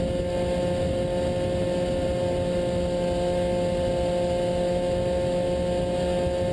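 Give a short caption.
Electric motor and pusher propeller of an HK Bixler model plane, heard from the camera on board, humming at a steady pitch over rushing air.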